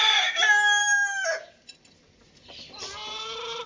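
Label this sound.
chicken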